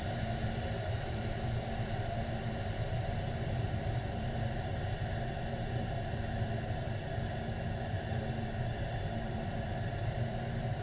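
Steady low rumble of aircraft engines heard from on board the aircraft, with a constant hum and no change through the whole stretch.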